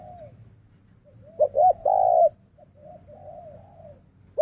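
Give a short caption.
Spotted doves cooing.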